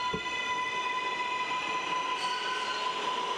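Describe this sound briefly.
R143 subway train accelerating out of the station.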